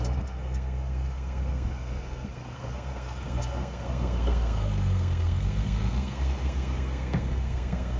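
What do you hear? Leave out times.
Diesel engine of heavy earthmoving equipment running steadily.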